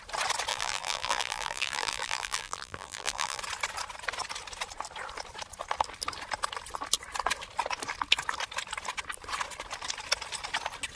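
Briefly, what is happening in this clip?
Close-miked eating sounds: wet chewing and lip smacks on handfuls of fish biryani and fried fish, a dense patter of small moist clicks.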